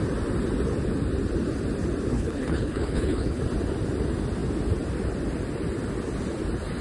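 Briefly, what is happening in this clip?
Surf breaking and washing up a sandy beach.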